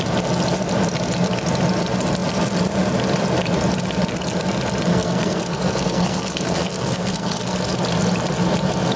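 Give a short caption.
Pan-fried pork buns sizzling steadily in hot oil in a wide pan, with a wooden spatula lightly scraping and knocking against the pan as the buns are shifted, over a steady low hum.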